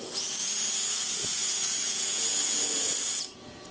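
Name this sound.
reciprocating saw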